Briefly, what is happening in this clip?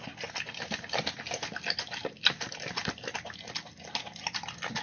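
Dog eating chicken, apple, egg and rice from a plastic tub: a fast, continuous run of chewing and smacking clicks.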